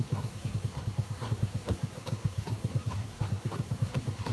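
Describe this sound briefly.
Electriq EQDWTTGF tabletop dishwasher running its wash cycle: a steady low pump hum with a rapid flutter, water spraying inside and scattered light ticks.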